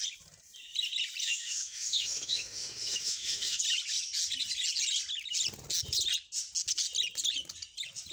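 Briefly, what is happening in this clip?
A group of budgerigars singing and chattering in a dense, almost unbroken run of high chirps and squawks.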